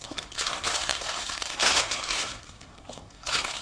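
Plastic instant-noodle packet crinkling in three bursts as it is handled and the dry noodles are taken out.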